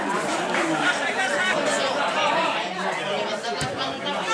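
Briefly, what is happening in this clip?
Several people's voices talking and calling out over one another.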